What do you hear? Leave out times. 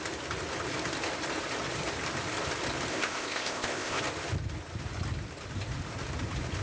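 Steady rain falling on a metal roof and the wet ground around it, a continuous hiss over a deep rumble that swells and fades.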